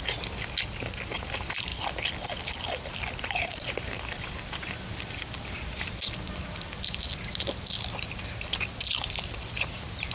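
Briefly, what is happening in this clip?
A person eating: chewing with scattered small clicks and knocks, a few sharper ones, over a steady high-pitched tone.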